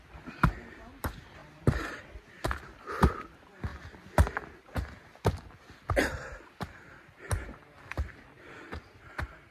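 Footsteps of a hiker climbing a steep forest trail, a thud about every half-second, with breathing heard between the steps.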